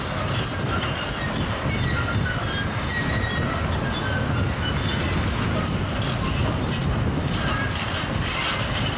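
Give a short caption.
Construction machinery running steadily: a truck-mounted concrete pump and a concrete mixer truck working together, a continuous low rumble with scattered short, high metallic squeals.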